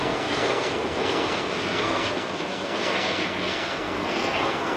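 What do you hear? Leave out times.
Airbus A350 jet engines (Rolls-Royce Trent XWB turbofans), loud and steady.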